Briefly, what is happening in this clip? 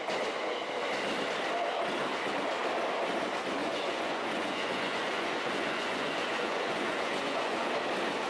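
Sotetsu 11000 series electric train passing a station platform at speed without stopping.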